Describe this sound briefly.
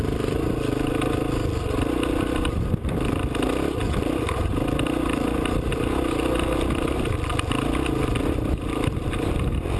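Honda trail bike's engine running under constantly changing throttle as it is ridden over a rough, rocky dirt track, with the engine note rising and falling and the bike rattling over the stones.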